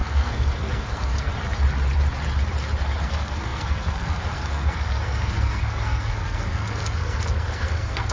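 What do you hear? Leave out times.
Chicken tocino simmering and sizzling in its sauce in a pan on a gas grill burner, over a steady low rumble.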